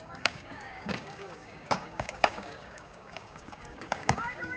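Rattan swords striking shields and armour in heavy armoured combat: a series of sharp cracks at irregular intervals, the loudest about two seconds in.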